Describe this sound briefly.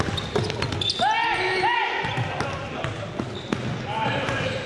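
Live basketball game sound in an echoing gym: the ball bouncing on the hardwood court, short sneaker squeaks a few times, and players' voices calling out.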